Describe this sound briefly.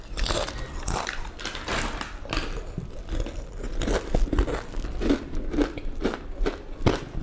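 Close-up eating sounds of crisp Balaji chips: rapid, irregular crunching and chewing throughout.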